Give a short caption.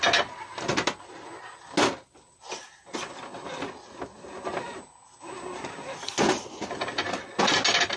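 Electric motor and gearbox of a 1/10 scale RC crawler whining as it drives, the pitch rising and falling with the throttle. After a short pause come short bursts of motor whine and sharp knocks and clatter as the truck climbs over rocks and wooden ramps.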